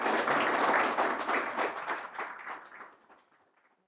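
Audience applauding, thinning out and dying away about three seconds in.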